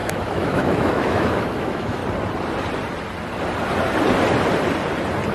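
Sea waves washing against a rocky shore, swelling and easing, with wind buffeting the microphone. There is a brief sharp sound near the end.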